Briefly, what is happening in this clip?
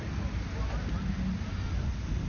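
Jeep Wrangler engine running at low revs as it crawls slowly over logs and dirt mounds, its note wavering a little with the throttle, over a steady low rumble. Background crowd voices, with a few short knocks.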